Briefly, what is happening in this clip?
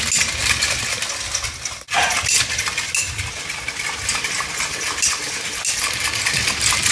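Clockwork motor of a 1930s Lionel Santa Claus hand car running as it rolls around tinplate O-gauge track, with a steady mechanical rattle.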